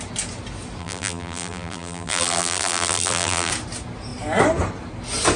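A foil-covered baking tray slid onto a wire oven rack: a loud metal scrape and rattle lasting about a second, then a few lighter knocks.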